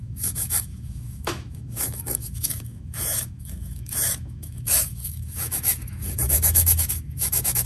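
A nail file rubbing back and forth across a fingernail in short, quick strokes that come in uneven runs.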